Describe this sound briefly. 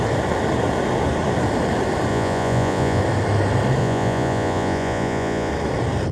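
Handheld gas soldering torch burning at full heat with a loud, steady rushing hiss, heating a half-inch copper pipe joint for soldering.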